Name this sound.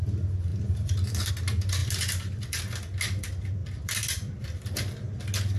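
hand tools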